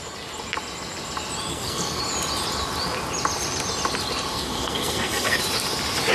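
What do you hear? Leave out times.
Woodland ambience: small birds chirping and singing in the background over a steady hiss, with a few scattered sharp clicks.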